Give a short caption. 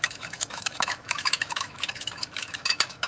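Metal spoon clinking against a glass bowl: a few scattered taps and knocks.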